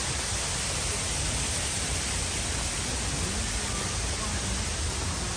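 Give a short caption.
Steady outdoor background noise, an even hiss with a low rumble underneath, with faint distant voices now and then.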